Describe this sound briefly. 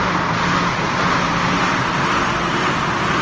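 Airdyne fan bike's fan wheel spinning at a steady pace as the rider pedals and pushes the arms, a continuous rushing of air with a faint low hum underneath.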